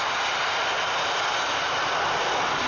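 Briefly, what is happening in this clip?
SBB InterRegio passenger train passing close on a curve.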